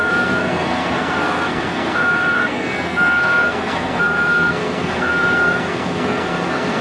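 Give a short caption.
Heavy diesel engines of an asphalt paver and road rollers running steadily.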